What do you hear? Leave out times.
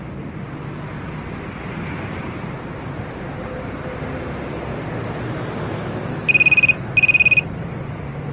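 Laptop keyboard keys clicking in short runs of typing over steady traffic noise.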